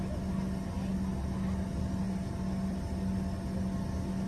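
Inside the cabin of an Embraer ERJ-145 regional jet: the steady drone of its twin rear-mounted turbofan engines and the rushing air, with a constant low hum.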